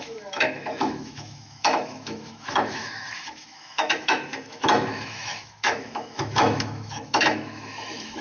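A wrench clicking and working against a brass oil-line fitting at the oil tank's valve as the fitting is tightened: a run of short, sharp metal clicks about every half second to a second.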